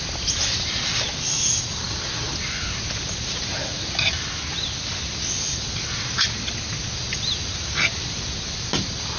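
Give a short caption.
Birds chirping in short high calls over a faint steady hiss of light rain, with a few sharp taps.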